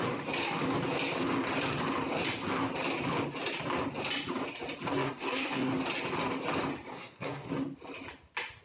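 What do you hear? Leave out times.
Hand-operated vegetable chopper worked over and over, its blades whirring and rattling through tomatoes inside the plastic bowl.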